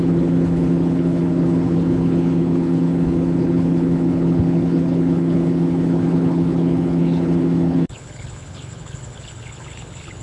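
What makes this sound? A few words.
engine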